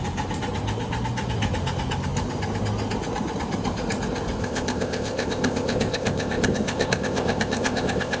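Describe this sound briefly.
Ride-on scale model train running past: a steady mechanical running sound with regular clicking of the wheels on the track.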